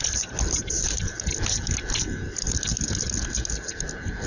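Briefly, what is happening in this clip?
Computer keyboard being typed on: quick, irregular key clicks in short runs, with a faint steady high whine underneath.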